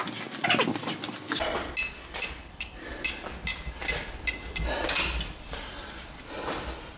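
Hard breathing after an exhausting set. Then a series of sharp metallic clicks and clinks, about two a second, as the selector pin of a weight-stack machine is set.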